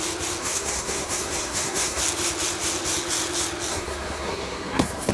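Wheat grain pattering down in a stream from a shaken winnowing basket into the draught of an electric pedestal fan, over the fan's steady hum. Two sharp knocks near the end.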